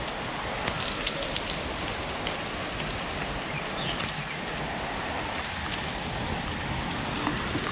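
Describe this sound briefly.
Steady rain falling on shallow standing water and wet concrete.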